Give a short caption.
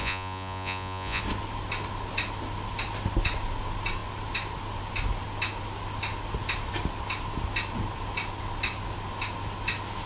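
Fast, even ticking that runs on steadily over a low electrical hum.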